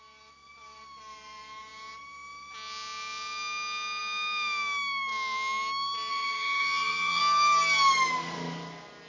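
Emergency vehicle siren approaching and passing, showing the Doppler effect. A held, slightly wavering siren tone grows steadily louder, then drops in pitch and fades as it goes by, near the end.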